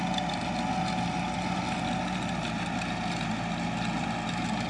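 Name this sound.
tractor engine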